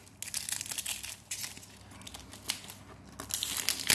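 Clear plastic wrapping crinkling and crackling as it is peeled and torn off a tightly sealed product box by hand, with a sharper, louder crackle about four seconds in.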